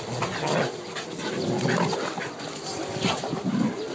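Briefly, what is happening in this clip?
Doodles and a poodle growling in play as they wrestle, with scuffling and short clicks from paws on wet muddy ground.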